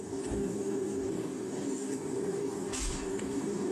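Propane forge burner running with a steady roar, while a hot railroad spike knife blade is held in a bucket of quench oil. A single sharp knock about three seconds in.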